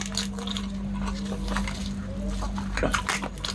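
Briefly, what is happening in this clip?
Close-up eating of spicy butter-garlic giant freshwater prawns: biting and chewing with wet mouth smacks and many small clicks.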